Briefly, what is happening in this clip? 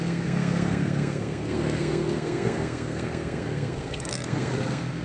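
A boat engine running steadily, a low wavering hum.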